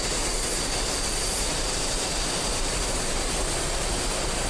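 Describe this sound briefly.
Steady forest ambience: an even rushing noise with a constant high-pitched insect drone, typical of crickets, running unbroken underneath.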